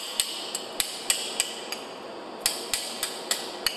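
Hand hammer striking a steel piston plate to chip off hardened concrete: sharp metallic strikes about three a second, each with a brief ring, with a short pause about two seconds in.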